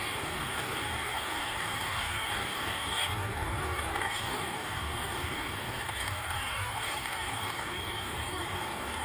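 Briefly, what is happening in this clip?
Rushing wind of skydiving freefall blasting over a body-mounted camera, a steady roar with a low rumble.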